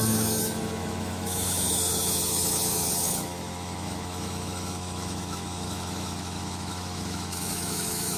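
Petrol brush cutter running steadily at speed, its cutting hiss louder for about two seconds after the first second and again near the end.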